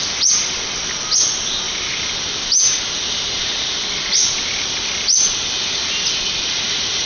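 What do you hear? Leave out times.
Forest ambience: a steady high-pitched insect drone.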